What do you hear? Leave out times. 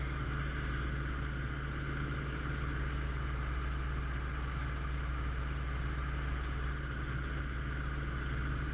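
Yakovlev Yak-52's nine-cylinder radial engine and propeller running steadily in flight, a constant low drone with airflow rush, heard from inside the cockpit.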